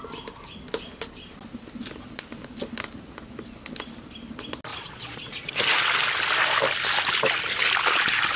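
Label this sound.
water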